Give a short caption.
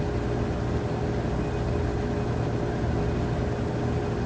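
Steady low hum and hiss with one faint steady tone throughout, and no distinct sounds: background room or recording noise.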